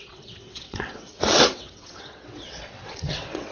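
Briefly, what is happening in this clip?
Close-up eating sounds of two people eating khichdi by hand: chewing and lip smacking with small clicks, and fingers mixing soft rice on steel plates.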